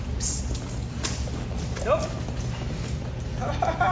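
Two short voice sounds that slide up and down in pitch, one about two seconds in and a longer one near the end, over a steady low hum, with a few light clicks early on the mat during heeling.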